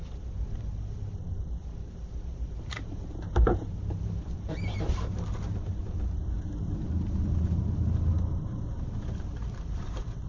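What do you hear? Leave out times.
Hands rustling and handling ribbon and craft materials on a work table, with two sharp knocks.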